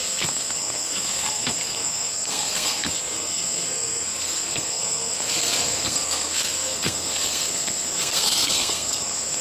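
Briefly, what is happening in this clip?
Steady high-pitched insect drone, with scattered faint clicks and a few brief swells of hissing noise.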